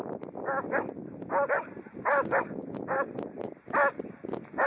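Bearded collies barking while they play, about ten short, sharp barks at irregular intervals.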